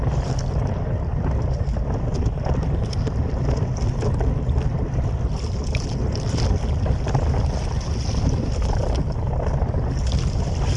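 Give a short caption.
Steady wind noise buffeting the microphone on a small boat at sea, a low rumble without breaks.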